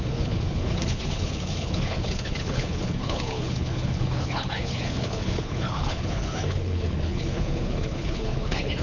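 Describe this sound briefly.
Bus engine running under load on a winding road, heard from inside the cabin, with short horn toots and passengers chatting faintly in the background.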